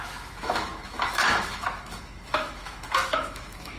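Disposable aluminium foil pan crinkling and clattering as it is handled while cardboard is taped inside it, in about five short bursts.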